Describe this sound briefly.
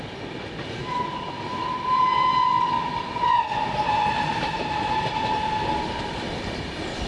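Passenger train coaches rolling slowly through a station over jointed track and points, wheels clattering, heard from an open coach door.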